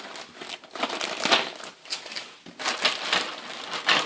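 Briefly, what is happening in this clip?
Clear plastic parts bags crinkling and rustling in irregular bursts as hands open and handle them.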